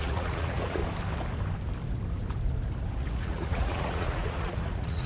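Steady wash of small waves lapping at a rocky mangrove shoreline, with wind noise, cutting in after a split-second dropout at the start.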